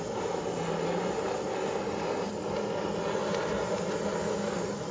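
Handheld gas torch burning with a steady hiss, used to heat beeswax into the wood of a hive box.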